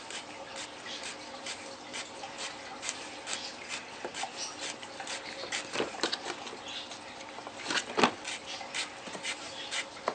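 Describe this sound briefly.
A pointed hand tool twisted into the plastic wall of a tackle box to bore a hole, making irregular small clicks and scraping crackles.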